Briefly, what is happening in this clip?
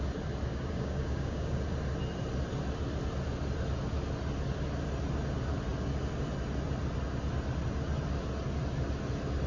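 Cabin sound of a New Flyer D35LFR transit bus under way: its Cummins ISL diesel engine and Allison transmission run with a steady low rumble mixed with road and tyre noise.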